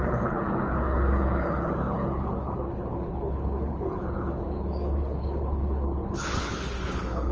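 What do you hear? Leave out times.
Belkommunmash BKM 321 trolleybus pulling in to the stop over a steady low rumble of street traffic.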